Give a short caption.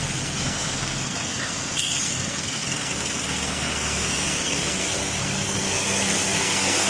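A motor engine running steadily, its low hum shifting in pitch a few times, with indistinct voices in the background.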